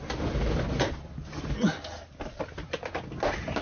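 Rustling and handling noise as someone reaches down the sides of a leather recliner to retrieve dice, with a few light knocks and a brief voice sound near the middle.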